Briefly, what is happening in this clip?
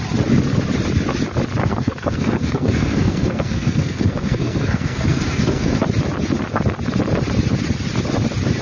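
Strong wind buffeting the microphone: a loud, uneven rumble that rises and falls with the gusts.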